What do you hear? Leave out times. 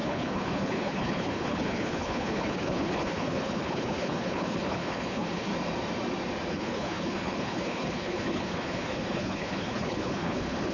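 Freight cars of a Union Pacific mixed freight train (tank cars, covered hoppers and boxcars) rolling past: steel wheels on the rails making a loud, steady rattle and rumble that does not let up.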